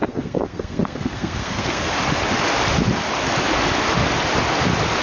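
Wind buffeting the microphone in uneven gusts for about the first second, then the steady rush of the French Broad River running over shallow rapids.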